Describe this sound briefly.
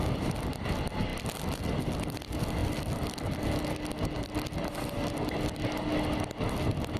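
Electric multiple unit (EMU) suburban train running at speed, heard from its open doorway: continuous wheel-and-rail noise mixed with wind rush, with a steady low hum that comes and goes.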